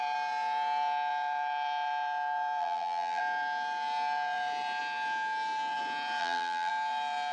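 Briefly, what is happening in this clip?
Emergency alert alarm: a steady, siren-like chord of two close tones, held without rising or falling.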